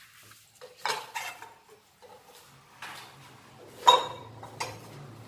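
A freshly cut piece of steel clinking and knocking against the metal miter saw table as it is handled and picked up: about half a dozen sharp metallic clinks with a short ring, the loudest about four seconds in.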